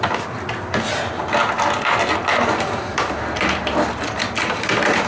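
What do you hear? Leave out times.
Irregular light clicks and taps of small metal parts being handled as a battery charger pigtail's ring terminal and the terminal bolt are fitted by hand onto a battery's positive post.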